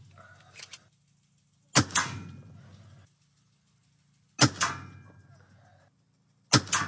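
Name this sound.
air gun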